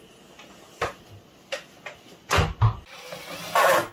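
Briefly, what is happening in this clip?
Several knocks and clatter from handling parts in the cabinet.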